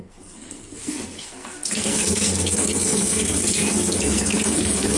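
Water from a wall tap running through a hose into a top-loading washing machine tub. It starts about two seconds in and then runs as a steady gush.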